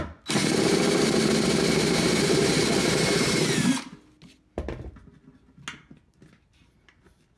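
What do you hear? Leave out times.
Power drill turning a step bit through the thin metal lid of a paint can, boring a hole.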